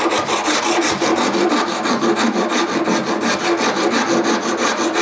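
Japanese saw rasp being pushed back and forth across the end of a wooden insert blank, a steady run of rapid, even rasping strokes, several a second, shaping the wood to fit.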